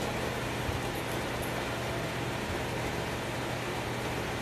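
A fan running steadily: an even hiss over a low hum.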